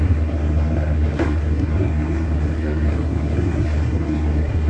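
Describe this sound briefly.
River vessel's engines droning steadily, heard inside the wheelhouse as a low rumble.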